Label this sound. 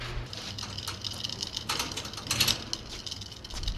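boat trailer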